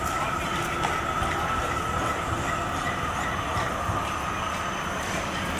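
Electric street tram passing close by on its rails: a steady rumble with a high whine that holds, drops slightly in pitch and fades about five seconds in.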